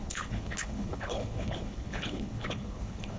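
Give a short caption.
Close-miked chewing and slurping of instant masala noodles, full of sharp wet mouth clicks.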